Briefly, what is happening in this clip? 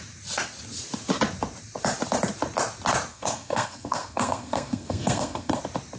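Silicone pop-it fidget toy having its bubbles pressed.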